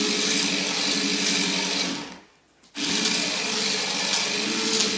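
Toy remote-control stunt car's small electric motors and gears whirring as it spins, cutting out for under a second about halfway through and then starting again.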